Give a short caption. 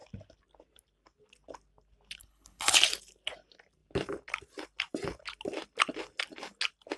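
Close-miked eating by hand of rice and chicken curry.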